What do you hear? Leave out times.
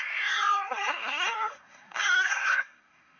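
Baby babbling in drawn-out, wavering vowel sounds.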